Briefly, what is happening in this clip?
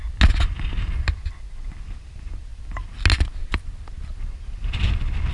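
Wind buffeting an action camera's microphone, with a few sharp clicks and knocks.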